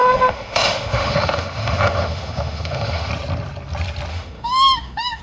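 Baby monkey scuffling over cardboard and a hard floor, with a sharp knock about half a second in, then two short squeaks near the end, each rising and falling in pitch. A brief steady whine is heard at the very start.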